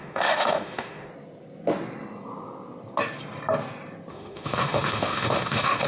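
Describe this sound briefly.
Wooden pestle pounding a wet paste of onion, garlic and green chilli with spices in a clay pot. A few scattered knocks come first.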